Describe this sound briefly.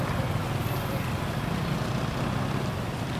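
Steady motor vehicle and road noise.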